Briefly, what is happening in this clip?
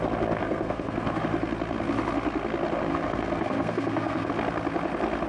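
Fuji UH-1J helicopter coming in to land.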